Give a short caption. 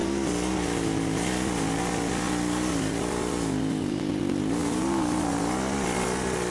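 Off-road sidecar motorcycle engine running steadily, its pitch wavering up and down with the throttle.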